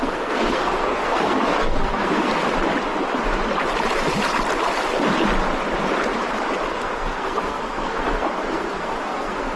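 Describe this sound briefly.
Shallow, fast-running creek rippling close to the microphone, a steady rush of water with louder gurgling surges now and then.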